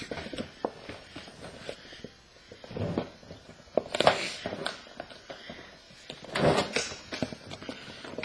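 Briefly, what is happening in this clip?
A flexible fuel cell bladder being folded and forced down into a welded metal fuel cell can by hand.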